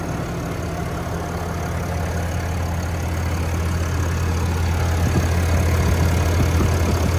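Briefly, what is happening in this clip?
Ram dually's 6.7 L Cummins turbo-diesel idling steadily.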